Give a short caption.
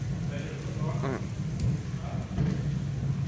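Small tow tractor driving along with a steady low hum, pulling a trailer that rattles and clatters over the floor, with scattered sharp knocks from the trailer.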